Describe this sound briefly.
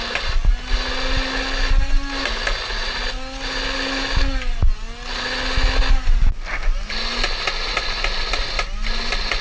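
Motorized Nerf ball blaster firing in repeated bursts.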